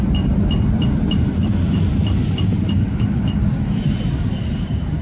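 Diesel engine of a touring coach rumbling low as it drives up to the bus stop. Over it, a run of short high beeps comes about three times a second for the first half, and a steady high tone sounds briefly near the end.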